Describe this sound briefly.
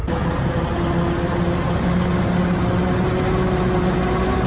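Forage harvester running steadily as it chops standing corn and blows it into a truck: a loud, even machine drone with several held tones that drift slightly in pitch.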